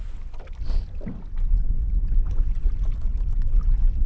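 Steady low rumble of wind and choppy water around a bass boat drifting on open water, with a few faint knocks.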